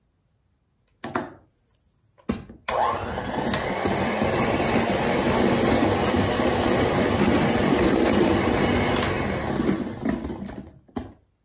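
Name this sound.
hand mixer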